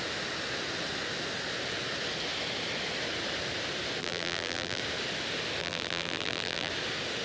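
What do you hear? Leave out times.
Flood-swollen waterfall: a steady, loud rush of muddy floodwater pouring over rocks.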